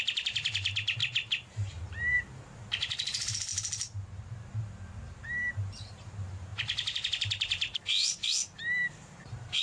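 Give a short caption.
Kapas tembak songbird singing.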